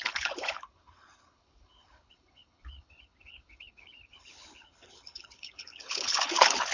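A small lure-hooked fish splashing and thrashing at the surface as it is reeled in. There are two short splashes right at the start, then a longer, louder spell of splashing and sloshing about two-thirds of the way through as it nears the boat.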